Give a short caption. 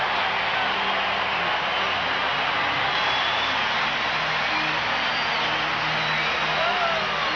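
Large stadium crowd cheering in a steady, unbroken ovation for a home run; many voices blend into one continuous roar.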